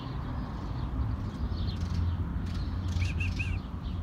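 Tits chirping, short high notes with a quick run of about four chirps near the end, over a low steady rumble.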